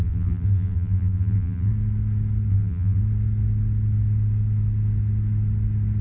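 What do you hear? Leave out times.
Steady drone of a small twin-turboprop plane heard from inside the cabin in flight.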